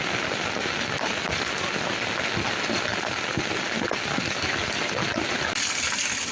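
Heavy rain falling steadily, an even hiss with many scattered louder drops striking close by.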